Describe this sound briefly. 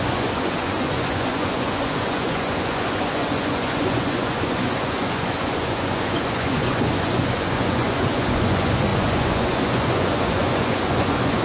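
Water rushing steadily through a small weir into a mill stream, a dense even splashing with no rhythm or tone.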